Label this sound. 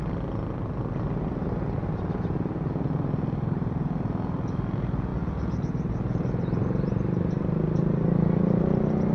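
car horn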